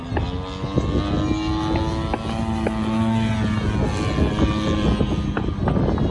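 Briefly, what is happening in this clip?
Engine and propeller of a radio-controlled aerobatic model airplane in flight.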